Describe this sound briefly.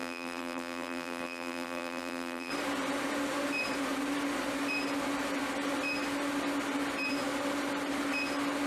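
Induction forge running while a steel piece in its work coil heats to red heat.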